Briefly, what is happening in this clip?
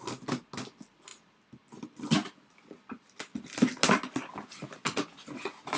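Cardboard box being opened by hand: flaps pulled back and bent.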